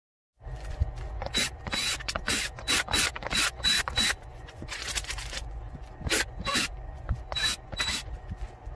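DeWalt cordless drill/driver run in about a dozen short trigger bursts with a high motor whine, taking the screws out of a small mold box. The bursts come close together at first, then more spaced out.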